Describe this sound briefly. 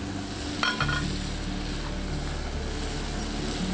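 Diced tomatoes and chopped scallions sizzling in hot oil in a frying pan, stirred with a metal slotted turner that scrapes and clicks against the pan now and then.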